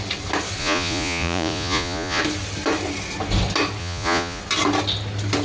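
A metal ladle stirring chicken and masala in a metal cooking pot, knocking and scraping against the pot about once or twice a second, over the low sizzle of the masala frying.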